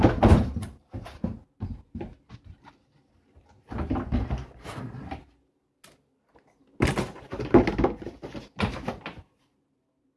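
Packaging being handled close to a phone lying on the table: plastic bag and box rustling and knocking, in three bursts that stop a little before the end.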